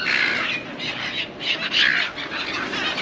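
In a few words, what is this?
gull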